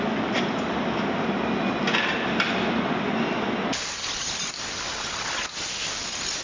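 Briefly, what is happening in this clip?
Power-tool work on an aluminium carrier rack in three stretches. First a cordless drill runs as the rack's screws are driven out.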